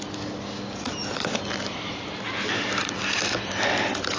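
A knife cutting through packing tape and plastic on a cardboard parcel, with the plastic pouch and box being handled: a scatter of sharp clicks and short scratchy crinkling, busiest in the second half.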